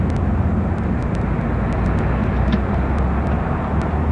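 Steady low rumble of street traffic and a car's own engine and tyres, heard from inside a moving car, with large trucks and a bus running close alongside.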